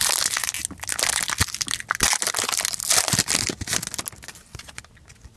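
Wrapper of a 2014 Prizm football card pack being torn open and crinkled: dense crackling and tearing for about four seconds, dying away near the end.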